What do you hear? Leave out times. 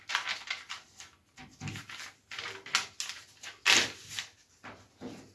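Paper pattern sheets rustling and sliding on a wooden table, with knocks as a long pattern-making ruler is moved and set down.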